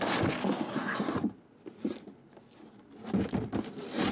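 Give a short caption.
Cardboard shipping box being ripped open and unpacked.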